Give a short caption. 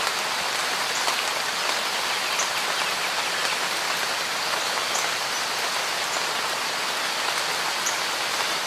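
Steady rain falling, with scattered individual drops ticking.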